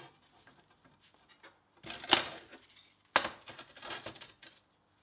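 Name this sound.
welder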